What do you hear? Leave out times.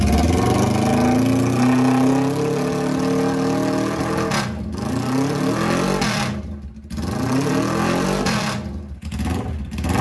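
Suzuki GS motorcycle engine started.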